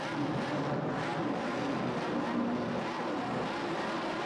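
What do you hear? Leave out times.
Several racing engines running continuously at high revs, their overlapping pitches rising and falling.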